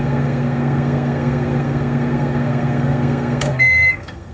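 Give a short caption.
Rival microwave oven running with a steady hum.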